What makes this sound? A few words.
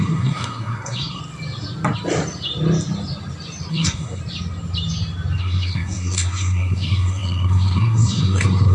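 rooster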